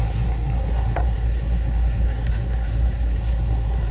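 Steady low hum of a generator engine running, with one faint click about a second in.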